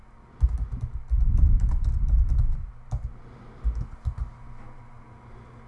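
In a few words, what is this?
computer keyboard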